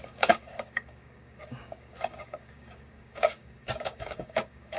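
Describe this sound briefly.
Small hard objects being handled and set down: irregular light clicks, taps and clatters in small clusters, with a few sharper knocks among them.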